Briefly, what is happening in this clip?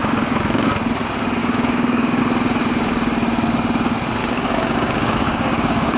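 Mini bike engine running under way, with heavy wind noise on the microphone.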